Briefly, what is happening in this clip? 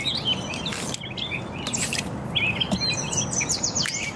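Songbirds chirping and singing, many short calls and trills overlapping without a break, over a steady low background rush.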